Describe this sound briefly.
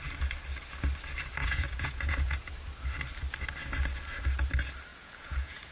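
Muffled low rumble with frequent knocks heard through a helmet camera's case on a Yamaha YZ250F dirt bike ride over a rocky trail.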